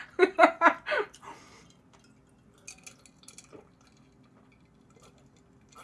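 A woman laughs for about a second and a half, then drinks from a glass with faint gulps and swallows.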